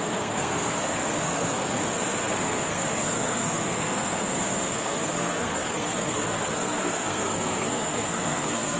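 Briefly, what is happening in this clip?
Steady rushing of a muddy, flowing river, with a continuous high-pitched buzz running above it.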